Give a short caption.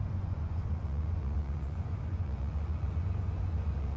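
Diesel freight locomotive approaching slowly, a low engine rumble growing gradually louder.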